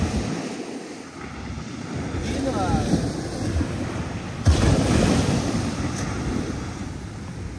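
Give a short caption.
Ocean surf breaking and washing up a sand beach in rising and falling surges.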